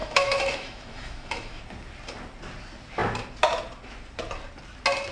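Plastic cups being set down and knocked onto a tiled game board on a table: sharp clacks at uneven intervals, about eight in all.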